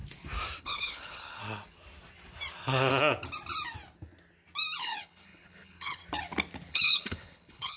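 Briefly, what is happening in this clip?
Squeaky dog toy squeaking over and over in short, wavering, high-pitched bursts as a Labrador puppy chews and squeezes it, in clusters with short pauses between.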